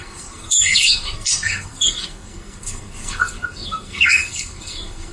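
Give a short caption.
A courting pair of budgerigars chirping and chattering in short, high bursts, with quieter stretches between and a few lower squawks.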